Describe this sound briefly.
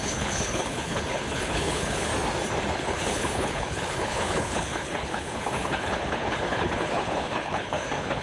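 Freight train wagons rolling past, their steel wheels clattering steadily over the rail joints.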